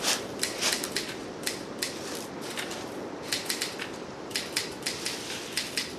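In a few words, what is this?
clicking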